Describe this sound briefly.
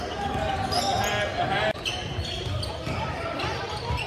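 Basketball game on a hardwood gym court: the ball bouncing repeatedly, sneakers squeaking, and indistinct voices of players and spectators calling out, all echoing in a large hall.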